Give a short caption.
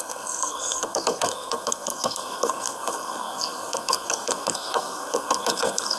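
Small birds at a clear plastic water tray: sharp taps and clicks of feet and beaks on the plastic.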